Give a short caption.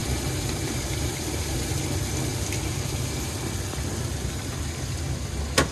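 Water pouring and splashing into a saltwater aquarium sump chamber, a steady rushing trickle over a low hum.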